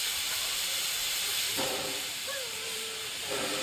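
Steady, loud hiss of steam venting from steam locomotive C17 967.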